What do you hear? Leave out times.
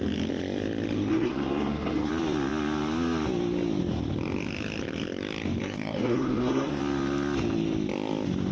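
Yamaha YFZ450 sport quad's single-cylinder four-stroke engine being ridden hard, revving up and backing off several times, its pitch climbing and dropping with the throttle.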